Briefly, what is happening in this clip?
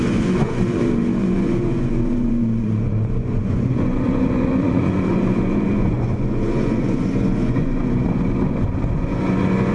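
AC Cobra's V8 engine under racing load, heard from the open cockpit. It pulls up through the revs.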